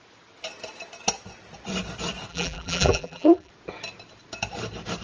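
Light clinks, knocks and scrapes of a metal rasp grater and a spatula being handled against a plastic container, irregular and starting about half a second in, loudest about three seconds in.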